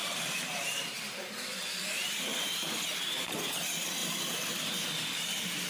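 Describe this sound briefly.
Radio-controlled monster trucks racing on a concrete floor, their motors and drivetrains giving a high-pitched whine that rises and falls with the throttle.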